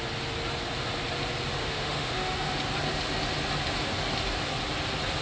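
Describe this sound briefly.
Inside a TNSTC bus cabin: the bus's diesel engine running with a steady low rumble of engine and road noise and a faint steady whine, as the bus goes down a winding ghat road.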